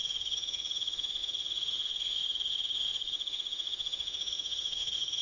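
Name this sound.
insects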